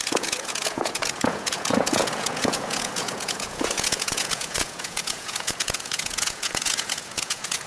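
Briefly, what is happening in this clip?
Ground fountain firework spraying sparks: a steady hiss full of dense crackling and small sharp pops.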